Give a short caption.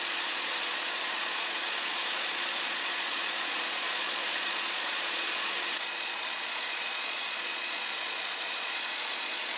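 A machine running steadily: a continuous loud hiss over a constant hum.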